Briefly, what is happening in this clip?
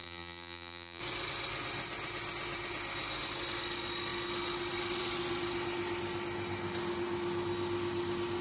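Diesel pump test bench running a CAT 320D fuel pump at 500 rpm during a pressure test.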